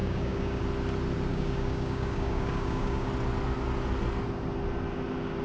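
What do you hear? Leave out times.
Steady vehicle running noise.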